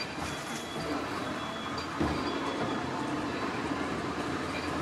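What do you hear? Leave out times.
Rail cars rolling along a track: a steady clatter of wheels on rail, with some wheel squeal and a couple of sharp knocks.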